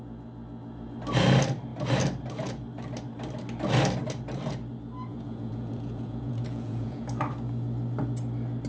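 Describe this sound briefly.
Sewing machine stitching a coat collar in several short bursts, over a steady low hum.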